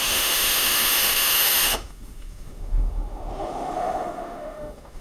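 A long hissing draw on a sub-ohm vape tank with its 0.15-ohm coil firing at 85 watts. The draw stops sharply about two seconds in and is followed by a long breathy exhale of the vapour.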